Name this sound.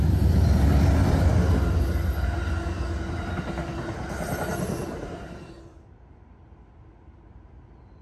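train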